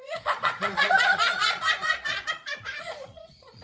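Loud, hearty laughter from several voices at once, in quick repeated bursts that thin out and get quieter near the end.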